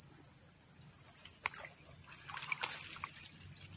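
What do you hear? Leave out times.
Steady, high-pitched insect chorus.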